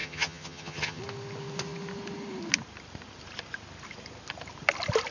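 Hooked carp splashing and thrashing at the water surface, with scattered small splashes and a burst of heavier splashing near the end. A held droning tone sounds for under two seconds about half a second in.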